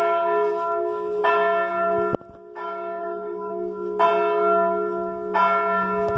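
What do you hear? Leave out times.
Church bells ringing.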